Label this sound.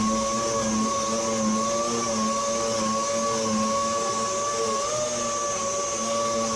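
orbital sander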